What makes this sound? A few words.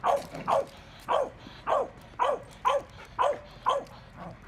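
dog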